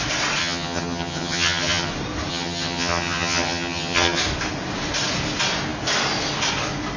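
Factory workshop din: irregular knocks and clatter of cables and metal parts being handled on steel workbenches over a faint steady machine hum.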